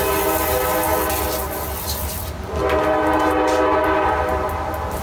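A horn sounding two long, steady blasts, a chord of several tones held together, the second blast a little louder.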